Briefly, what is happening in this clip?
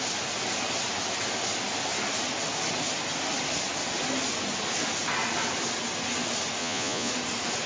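Rotary egg-breaking machine running: a steady hissing, rattling mechanical noise.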